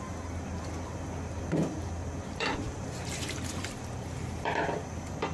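Sharp knocks of a wooden spatula and plastic bowl against a cooking pot, the loudest about one and a half seconds in, with water poured from the bowl into the pot of beef a little after three seconds, to simmer it.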